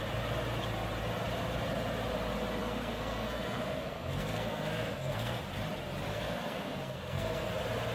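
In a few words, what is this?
car engine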